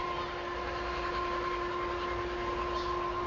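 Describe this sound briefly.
Freight cars of a 3-rail O-scale model train rolling steadily past on the track.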